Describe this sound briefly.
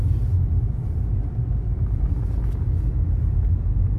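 Steady low rumble of a car in motion, heard from inside the cabin: road and engine noise with a few faint clicks.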